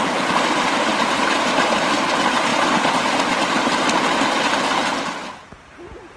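A small mountain stream running over bare rock close to the microphone, a steady rushing that fades away quickly about five and a half seconds in.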